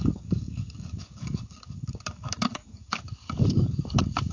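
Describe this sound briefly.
Small scissors snipping through a thin plastic PET bottle, with irregular sharp clicks and crackles of the plastic as it is cut and handled.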